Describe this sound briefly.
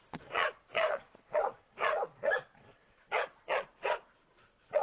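Pig-hunting dogs barking in quick runs at a bailed-up wild pig they are holding at bay.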